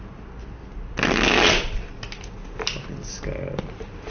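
A deck of tarot cards shuffled by hand: one loud burst of shuffling lasting about half a second just over a second in, then lighter clicks and taps of the cards.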